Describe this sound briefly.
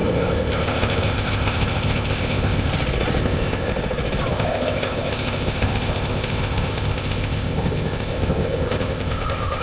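Motorcycle engine running steadily while riding along a road, heard from the rider's seat.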